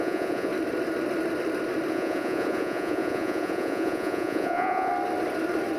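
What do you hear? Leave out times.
Diesel train engine running with a steady drone as the train approaches.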